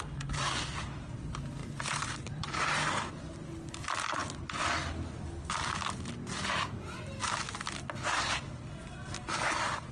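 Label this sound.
sand crumbling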